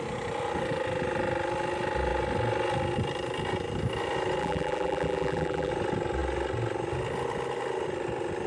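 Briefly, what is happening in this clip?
Electric jigsaw sawing through a strip of metal plate. The motor runs with a steady whine over a fast rattle of blade strokes.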